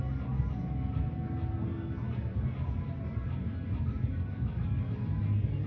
Marina Göcek, Turkey - 918a multiple parties in marina
Recording of multiple parties in the marina after midnight.
AB stereo recording (17cm) made with Sennheiser MKH 8020 on Sound Devices MixPre-6 II.